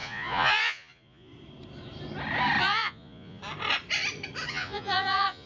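Amazon parrot calling: loud, harsh squawks whose pitch bends up and down. There is one call at the start, a longer rising-and-falling call about halfway, and a quick run of shorter calls near the end.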